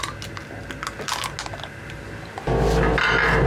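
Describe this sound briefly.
A few light clicks and taps.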